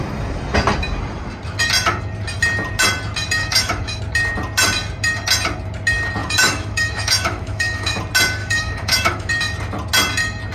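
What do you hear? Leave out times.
Wigwag railroad crossing signal in operation.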